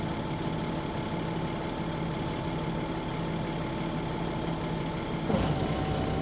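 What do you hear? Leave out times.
Bus diesel engine idling, heard from the back seat inside the bus.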